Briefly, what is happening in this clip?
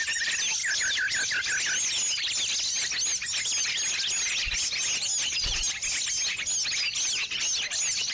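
Dense, loud chorus of many small songbirds chirping and twittering at once, a mixed bird-lure recording.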